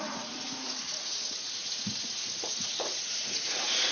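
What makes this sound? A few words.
cattle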